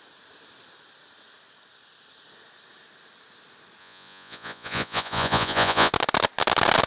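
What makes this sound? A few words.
firework fountain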